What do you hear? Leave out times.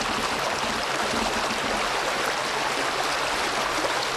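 Shallow current rushing steadily around wading legs and stakes in the water, a continuous, even flow noise.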